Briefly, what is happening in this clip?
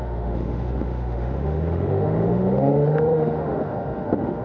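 Motorcycle engine pulling away from a stop: a low idle rumble.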